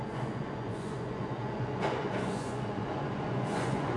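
New York City subway 2 train pulling into the station, a steady low running noise of the train on the rails, with brief louder rushes of noise about two seconds in and again near the end.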